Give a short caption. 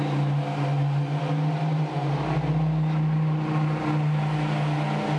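Steady mechanical hum of an engine running, holding a low even pitch.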